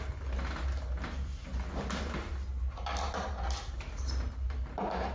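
A string of brief rustling, scraping and knocking noises as small objects are picked up and handled, the loudest about five seconds in, over a steady low hum.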